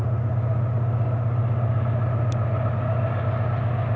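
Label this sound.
freight train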